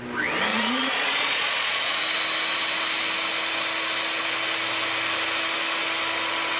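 Electric router fitted with a cove bit switching on, its motor whine rising quickly in pitch as it spins up, then running at a steady high speed as it starts routing the coved joint in the corner of a solid-surface countertop and backsplash.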